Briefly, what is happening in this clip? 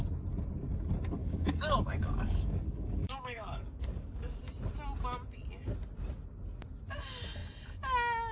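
Car road noise heard from inside the cabin while driving.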